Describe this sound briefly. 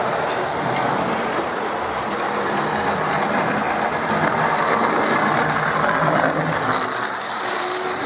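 Hornby Railroad GWR 101 class 0-4-0 tank engine model running steadily along the track, hauling a train of six coaches in a pulling test.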